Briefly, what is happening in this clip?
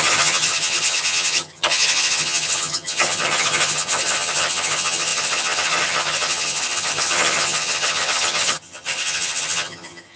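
Sandpaper on a block scrubbed along the flat of a heat-treated steel knife blade held in a vise: a continuous, loud, harsh scratching with a few brief pauses.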